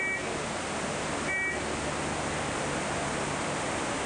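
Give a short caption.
Steady rushing of a fast, swollen river in flood.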